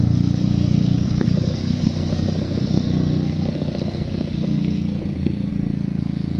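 Motorcycle engine running steadily close by, with road and wind noise over it, starting after a brief dropout at the very start.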